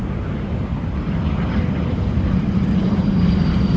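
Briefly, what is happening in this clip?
Northrop F-5 Tiger II's twin J85 turbojets running at low power as the fighter rolls and taxis.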